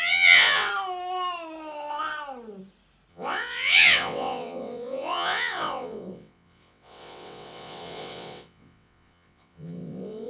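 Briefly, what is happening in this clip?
A cornered cat yowling a warning.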